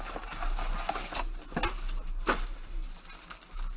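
Foil trading-card packs from a 2020 Panini Select football box rustling and crinkling as gloved hands pull them out of the cardboard box and lay them down, with several sharp crackles.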